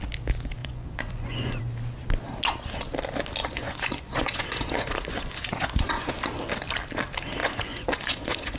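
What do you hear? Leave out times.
Close-miked chewing and biting of raw octopus: dense, irregular mouth clicks and crunches.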